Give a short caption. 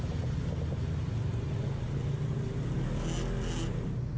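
Off-road vehicle engines.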